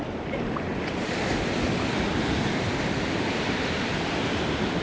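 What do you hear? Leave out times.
Ocean surf breaking and washing up over a sandy beach.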